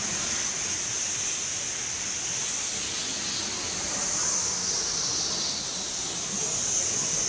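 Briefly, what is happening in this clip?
Waterfall and cascading river water rushing steadily, with a constant high-pitched hiss over the top.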